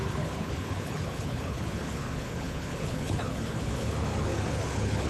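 Steady low rumble of a busy night-market street beside a charcoal grill stall, with faint voices in the background and a single sharp click about three seconds in.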